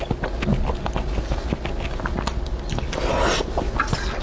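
Close-miked eating of saucy noodles: wet chewing and lip-smacking clicks throughout, with a slurp about three seconds in.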